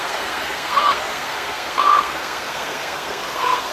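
Large soaring corvids calling: three short, hoarse croaks spaced about a second or more apart, over a steady rushing background hiss.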